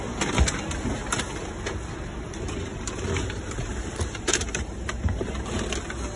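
Inside a running bus: a steady low engine and road rumble, with scattered short clicks and rattles.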